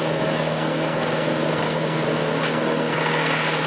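Wood chipper running steadily with a constant engine hum while branches are fed into its hopper to be shredded.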